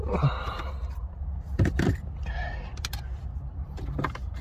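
Plastic dashboard trim and hazard switch of a Honda Civic being handled and pried: a short scraping rustle about half a second in, then scattered sharp clicks and knocks, over a low steady hum.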